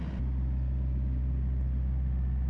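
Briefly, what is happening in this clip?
Volvo EC35C mini excavator's diesel engine running steadily with the hydraulics working as the upper house swings.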